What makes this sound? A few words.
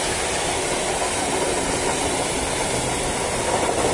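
freight train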